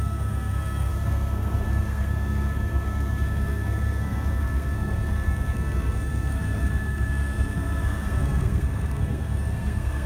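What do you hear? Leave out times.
Helicopter cabin noise in flight: a steady rotor beat with a steady high whine over it.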